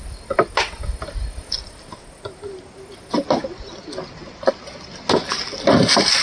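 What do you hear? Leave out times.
Irregular sharp knocks and cracks, like sticks and twigs snapping and knocking on a dry forest floor, a dozen or so scattered through.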